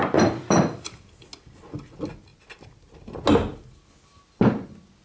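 Soft-faced mallet knocking on an electric motor's end housing to drive it apart: three quick knocks in the first second, then two more single knocks a few seconds later, with light metal clatter between as the housing is worked loose.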